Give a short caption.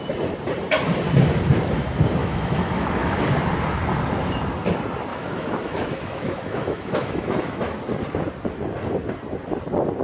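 Road noise from a moving car with its window open: a steady rumble and hiss of tyres and passing traffic, with a few sharp knocks along the way.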